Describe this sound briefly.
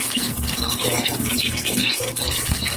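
Water spraying onto a load of sheets in a Whirlpool Vantage top-load washer as the basket turns, an even rushing over a low motor hum.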